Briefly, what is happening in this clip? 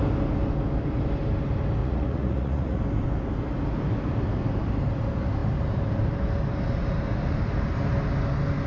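Steady machine drone on an airport apron: a constant low hum with a rushing hiss over it, unchanging in pitch and level throughout.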